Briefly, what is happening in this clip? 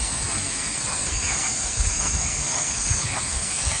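Outdoor ambience with a steady high-pitched insect drone, small crackling ticks scattered through it, and a low rumble underneath.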